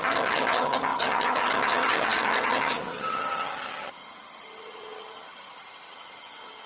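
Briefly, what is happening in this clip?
Wheel loader dumping a bucket of compost into a steel dump trailer.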